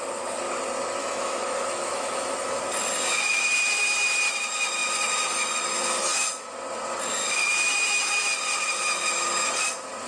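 Bandsaw running, its blade cutting slots into a piece of light-coloured hardwood: the saw runs freely at first, then two cuts of about three seconds each bring a louder, high steady whine, the first about three seconds in and the second after a short pause.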